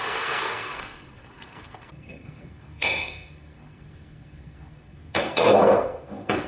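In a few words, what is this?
glass jar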